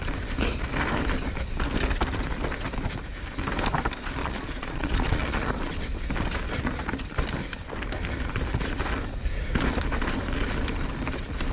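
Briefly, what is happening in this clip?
Mountain bike ridden fast down a rough dirt singletrack: knobby tyres rolling over dirt and roots, with the bike's frame and chain rattling in frequent clatters and knocks over a constant rushing noise.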